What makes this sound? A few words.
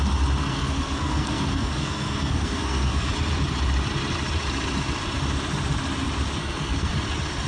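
car engine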